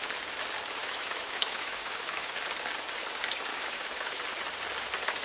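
Steady hiss of falling rain with faint, scattered drop ticks.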